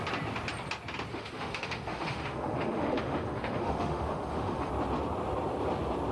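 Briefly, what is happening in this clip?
Train pulling out and running along the track.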